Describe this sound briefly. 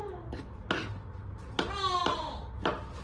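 A chef's knife slicing button mushrooms on a cutting board.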